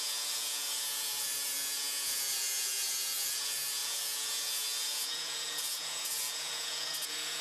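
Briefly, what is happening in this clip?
Metabo cordless angle grinder with a flap disc grinding the steel edge of an anvil, smoothing and rounding off chips: a steady motor whine over the hiss of abrasive on steel.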